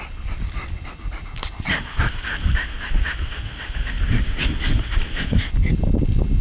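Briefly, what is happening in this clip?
A small dog digging into a rodent burrow with its head in the hole: paws scraping the earth in short irregular bursts, with panting and snuffling into the hole.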